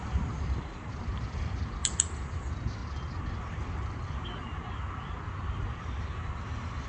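A dog-training clicker clicking twice in quick succession about two seconds in, the marker for the puppy holding a down, over a steady low rumble of background noise.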